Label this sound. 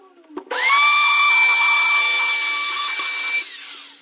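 power tool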